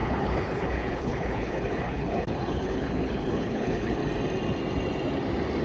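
Steady background noise of a busy exhibition hall: a low rumble under a crowd's hubbub, even throughout, with no single sound standing out.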